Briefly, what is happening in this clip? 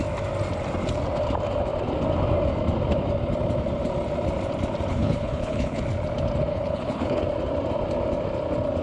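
Dirt bike engine heard from on the bike while riding a rough trail.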